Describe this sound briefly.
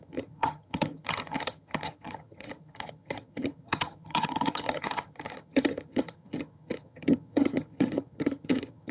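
Close-miked chewing of dry white chalk.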